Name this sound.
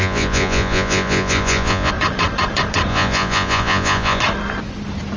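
file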